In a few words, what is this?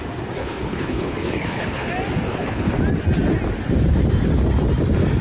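wind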